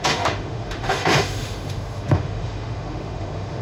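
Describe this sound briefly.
Metal baking trays clanking and scraping against the wire racks of a wall oven, a few separate knocks.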